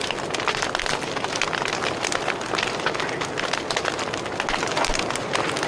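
A burning pile of paper pages crackling: a soft steady hiss under frequent sharp crackles and pops, with a few louder pops about four and a half seconds in.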